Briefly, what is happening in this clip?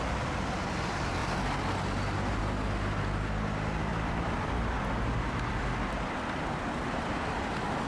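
Diesel engine of a fire engine running steadily with passing road traffic, a continuous low rumble under a noisy haze.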